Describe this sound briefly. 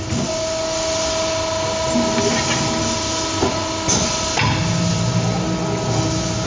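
Eight-tube evaporator tube bending machine at work, bending metal tubes into serpentine coils.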